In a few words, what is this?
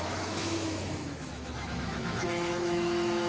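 truck engine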